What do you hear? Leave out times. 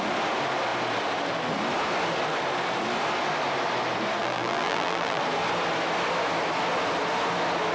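Car engine running loudly and steadily close by, with no change in level throughout.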